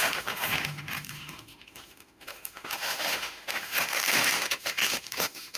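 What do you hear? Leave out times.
Plastic packaging bag crinkling and rustling while a cardboard gift box is handled, in irregular bursts with a few short pauses.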